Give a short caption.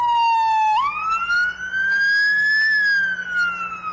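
Ambulance siren wailing.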